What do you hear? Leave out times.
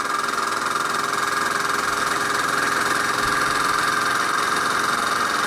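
Bowman E158 model steam engine running steadily under steam with a fast, even mechanical chatter that grows gradually louder.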